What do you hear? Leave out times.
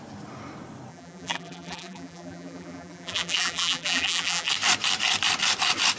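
Hacksaw cutting across a small cartridge filter of pleated paper with metal end caps, in fast back-and-forth strokes with two brief pauses.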